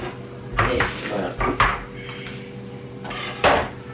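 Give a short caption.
Kitchen knife cutting through an aubergine and knocking on a wooden cutting board.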